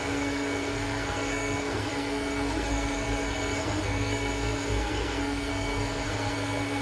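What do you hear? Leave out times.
Creality Ender 3D printer heating its extruder, with fans humming steadily.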